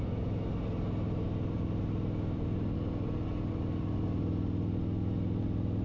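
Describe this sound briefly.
Harley-Davidson Fat Boy Lo's V-twin engine running under way on the road.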